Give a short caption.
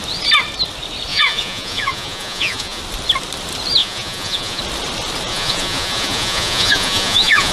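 Golden eaglet calling from the nest.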